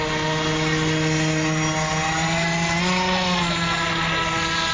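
Radio-controlled model speedboat's motor running over the water, a steady droning tone that rises briefly in pitch about three seconds in, then settles.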